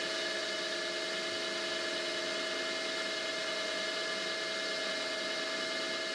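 Deckel G1L engraving machine's spindle running steadily, a whine of several steady tones over a hiss, as a 2.1 mm drill cuts the tap hole for an insert screw in a lathe toolholder.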